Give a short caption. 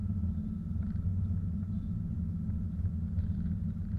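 Steady low rumble of a car driving on a snow-covered road, heard from inside the cabin: tyre and engine noise.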